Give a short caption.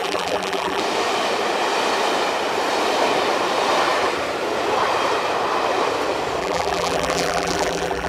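LMS Black Five steam locomotive and its train of coaches passing at speed.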